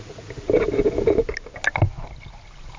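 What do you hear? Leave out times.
Muffled underwater knocks from a netted crab trap.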